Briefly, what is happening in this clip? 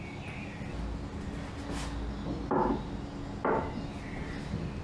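A plate, a ceramic bowl and drinking glasses set down one after another on a wooden tabletop: about six short clunks and knocks, the first two close together.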